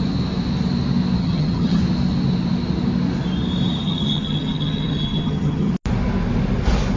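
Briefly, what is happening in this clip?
DT5 U-Bahn train heard from inside the car, running with a low rumble and a faint high whine.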